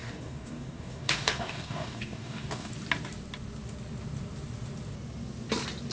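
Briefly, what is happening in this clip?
Beef sizzling steadily on a cast-iron grill plate.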